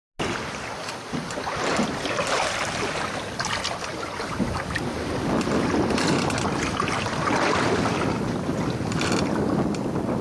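Wind noise on the microphone over water lapping around a small boat, starting abruptly about half a second in and continuing steadily.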